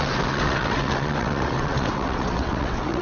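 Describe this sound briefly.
City street traffic.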